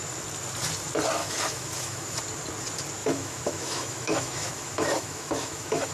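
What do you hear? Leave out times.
A spatula stirring a thick sauce in a hot pan over a steady sizzle.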